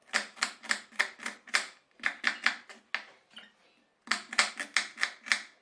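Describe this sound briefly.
Kitchen knife chopping an onion on a wooden cutting board.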